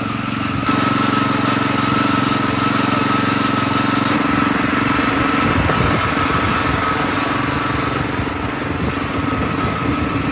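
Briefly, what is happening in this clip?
Wheel Horse garden tractor engine running steadily at a constant speed while being driven.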